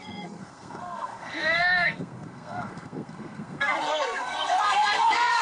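Players and spectators at a youth soccer game shouting across the field, with one sharp knock about a third of half a second in. Separate calls come around the middle, then a louder mass of overlapping shouts fills the last two seconds.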